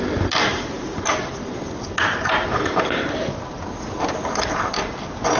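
Small plastic W5W LED bulbs handled by fingers and set down on a wooden tabletop: a string of irregular sharp clicks and taps, the loudest near the end.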